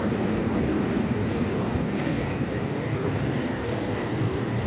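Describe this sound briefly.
Steady low rumble of outdoor street background noise.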